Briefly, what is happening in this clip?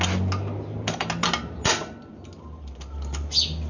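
Irregular metallic clicks and taps from a ratchet wrench and extension being worked in the spark-plug wells of a Chevy 1.6 engine.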